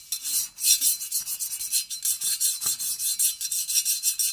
Sound effects > Objects / House appliances
Metal Objects – Scraping and Rubbing Sounds
This snippet features various metal objects being scraped and rubbed together, recorded with an older mobile phone. The lo-fi quality captures a raw, abrasive texture, with sounds reminiscent of a grater, followed by sharp, repetitive tic-tic-tic sounds as a metal rod strikes another object. Perfect for adding harsh, industrial details or irritating background noise to your projects.